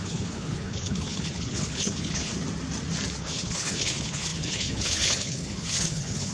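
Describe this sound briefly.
Steady wind noise rumbling on the microphone.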